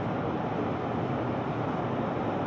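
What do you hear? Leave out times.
Korail Gyeongchun Line electric commuter train heard from inside as it brakes to a stop at a station.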